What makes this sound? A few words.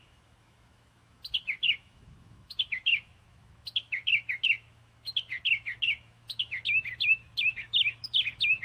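bird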